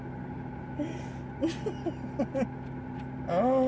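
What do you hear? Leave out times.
Steady hum of a running car heard inside its cabin.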